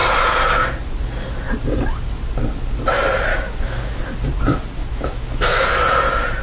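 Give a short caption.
A woman retching.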